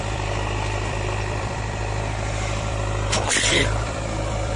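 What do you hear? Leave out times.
Diesel engine of a JCB 3DX backhoe loader running steadily as it loads soil.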